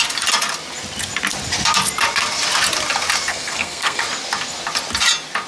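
Fire bricks being set down and shifted against each other and the grill's metal firebox: a run of light knocks, clicks and scrapes, with a louder knock about four and a half seconds in.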